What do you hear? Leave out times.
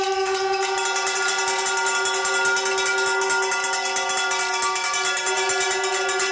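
A hand-cranked siren holds a loud, steady wail throughout.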